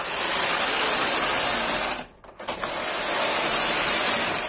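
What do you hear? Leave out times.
Domestic punch-card knitting machine carriage pushed back and forth across the metal needle bed, knitting row after row.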